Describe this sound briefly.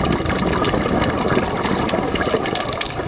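Rushing, bubbling water heard underwater during a scuba dive, the sound of divers' breathing bubbles from their regulators, with a faint steady hum running underneath.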